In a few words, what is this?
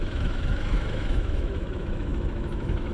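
motorcycle engine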